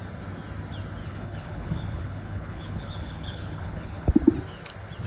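Outdoor ambience: a steady low rumble with faint, scattered high bird chirps. About four seconds in, a sharp knock is followed by two short low tones, and a thin click comes shortly after.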